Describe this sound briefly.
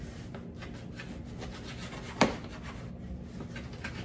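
A knife cutting raw bacon on a cutting board: soft scraping strokes, with a few sharper knocks on the board.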